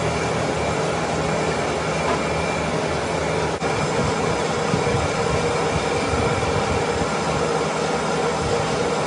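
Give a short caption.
Large manual metal lathe running under power, facing a big metal tube held in a four-jaw chuck: a steady mechanical drone with a faint high whine.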